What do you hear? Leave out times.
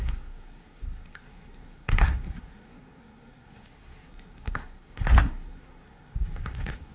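Stone pestle striking and crushing a block of gym chalk in a stone mortar: a dozen or so thunks at irregular intervals, each with the crunch of chalk breaking.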